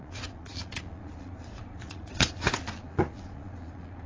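Oracle cards being drawn from the deck and laid down on the spread: a few crisp card snaps and slaps, the loudest about two and a half seconds in.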